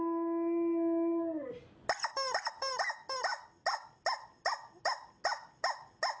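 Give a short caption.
Rubber chicken squeaky toy being squeezed.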